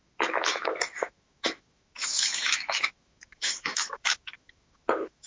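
Irregular short rustles and a few sharp clicks, separated by stretches of silence.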